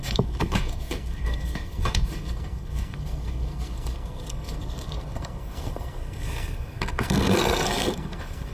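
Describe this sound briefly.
Scattered metallic clicks and clinks from hand tools and a motorcycle engine oil drain bolt being handled, over a steady low hum.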